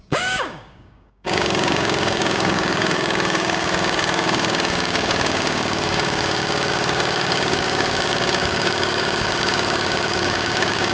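Pneumatic impact wrench hammering steadily on a torque dyno through a deep impact socket, a rapid even rattle of hammer blows lasting about ten seconds before it cuts off. It is preceded by two short free-spinning blips, their pitch rising and falling.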